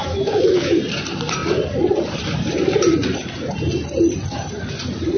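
Several domestic pigeons cooing, low calls following one after another and overlapping.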